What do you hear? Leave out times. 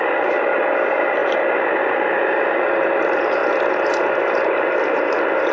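Uniden Bearcat CB radio's speaker giving out steady AM band static with the squelch open, a faint steady tone and a few brief warbling whistles under the hiss.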